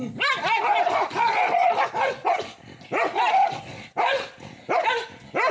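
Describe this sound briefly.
Dogs squabbling over a food bowl: growling and snarling mixed with barks.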